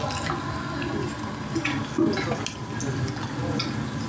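Long wooden paddle stirring thick gosht kocha in a large aluminium cooking pot: soft squelching of the porridge, with a few sharp knocks of the paddle against the pot about two to three seconds in.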